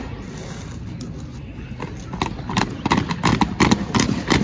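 Low background noise, then from about two seconds in a quickening run of sharp, irregular knocks, like boots striking hard ground as people step off.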